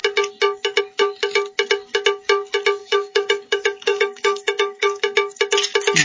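Rapid, evenly spaced strikes of a cowbell-like percussion sound, about five a second.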